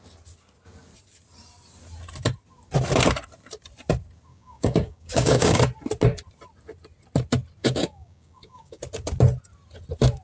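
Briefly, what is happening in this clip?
Young rabbits gnawing and tearing a cardboard box: irregular sharp crunches and clicks.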